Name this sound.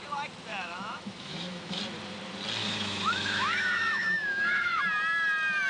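children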